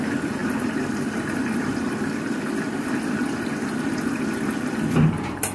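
Candy front-loading washing machine filling with water at the start of a cycle: a steady rush of inlet water running into the drum. A short knock about five seconds in and a brief click near the end.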